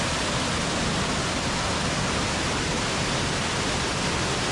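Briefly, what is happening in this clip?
Waterfall in heavy flow, a loud steady rush of water cascading down stepped rock ledges into the pool below.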